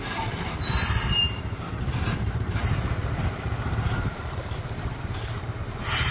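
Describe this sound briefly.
Heavy-haul semi-truck pulling a loaded lowboy trailer up a slope.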